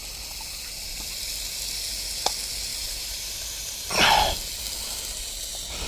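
Steady high hiss from a small Campingaz portable gas grill with food on its grate, while its gas cartridge is being swapped underneath. A small click about two seconds in and a short, louder hiss about four seconds in.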